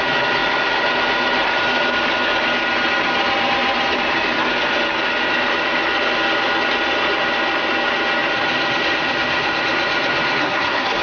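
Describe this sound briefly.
CNC-converted E1N metal lathe running, its drive and gearing giving a steady whine made of several fixed tones over a mechanical rattle as the tool turns the workpiece.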